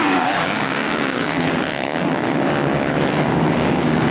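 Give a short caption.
A pack of off-road dirt bikes racing, a loud dense drone of many engines running at once.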